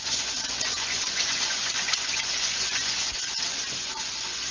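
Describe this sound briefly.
Steak sizzling in a hot pan on high heat, with a kitchen tap running as hands are washed: a steady hiss throughout.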